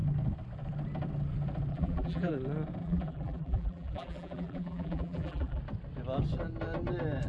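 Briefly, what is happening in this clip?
Motorboat engine running steadily on open water.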